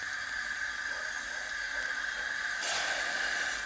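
Narrow-gauge steam locomotive hissing steadily as it moves slowly in, with steam blowing from the open cylinder drain cocks. One louder burst of steam comes about three seconds in.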